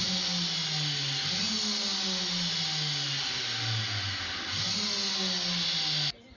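AC electric motor, switched through a relay by a homemade AM radio remote, starts suddenly and runs with a loud whirr and hiss. Its pitch slides down, jumps back up twice, then the motor cuts off suddenly.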